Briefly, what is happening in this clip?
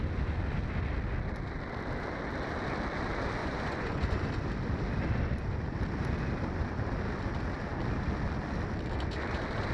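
Steady rush of airflow buffeting the onboard camera's microphone on an RC model plane in flight: a dense, even hiss and rumble.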